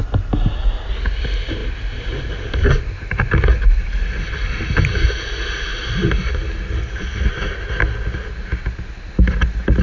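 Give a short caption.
Water sloshing and splashing around a GoPro's waterproof housing at the stream surface.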